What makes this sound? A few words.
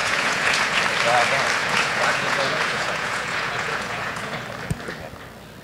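applause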